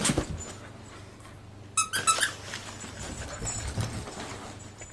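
Husky puppy giving a short high-pitched whine, three quick notes about two seconds in.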